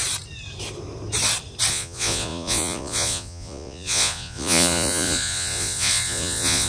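Aerosol can of spray primer paint spraying in a quick series of short bursts, then a longer, more continuous spray from about four and a half seconds in.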